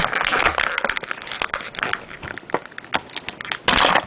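Clear plastic packaging crinkling and crackling as it is handled, with a louder burst of rustling near the end.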